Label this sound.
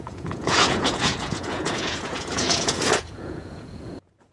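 tape measure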